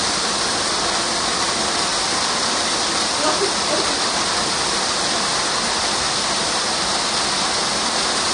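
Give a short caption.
Steady outdoor rushing noise, much like running water, with a few faint brief sounds over it.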